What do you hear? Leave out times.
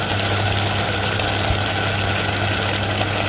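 Beetroot curry in coconut milk simmering and sizzling in a clay pot.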